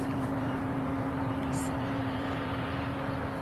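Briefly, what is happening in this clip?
Steady mechanical drone with one constant hum note, under a low rumble of wind on the phone's microphone.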